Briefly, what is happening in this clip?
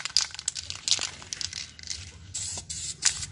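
Diton aerosol spray paint can spraying a clear coat, a crackly hiss in spurts with short pauses.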